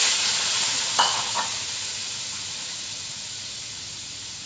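Diced tofu tipped into hot oil in a wok, hitting it with a sudden loud sizzle that slowly settles into a steady frying hiss. Two short metal clinks sound about one and one and a half seconds in.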